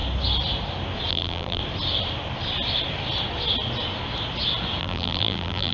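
A bird chirping faintly in the background, one short high note repeated about twice a second.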